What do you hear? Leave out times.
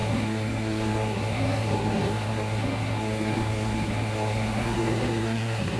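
HobbyZone Champ micro RC plane's electric motor and propeller running in flight, heard from a camera mounted on the plane as a loud, steady hum.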